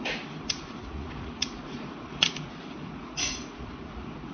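A few faint metallic clicks and short scrapes of a small driver tightening the red-dot optic's Torx mounting screws, the sharpest click about halfway through, over a faint steady hum.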